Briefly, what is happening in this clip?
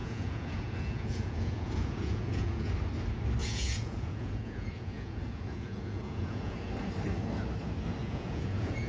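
Double-stack intermodal freight train rolling past: a steady rumble of wheels and well cars on the rails.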